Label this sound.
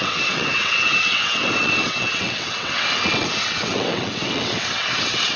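jet engine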